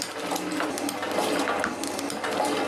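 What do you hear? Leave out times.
Metal shaping machine running, its ram stroking a cutting tool back and forth across a high-tensile 431 stainless steel bar, with a sharp click repeating at an even rhythm on each stroke over the steady drive noise.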